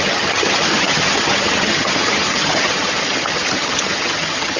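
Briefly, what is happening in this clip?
Rain: an even hiss with scattered drop ticks.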